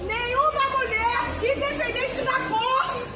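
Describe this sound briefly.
Several women's voices raised at once, high-pitched and overlapping so that no single line of words stands out.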